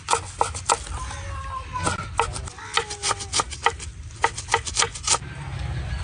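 Large kitchen knife chopping fresh mint on a wooden cutting board: about a dozen sharp, uneven chops that stop about a second before the end.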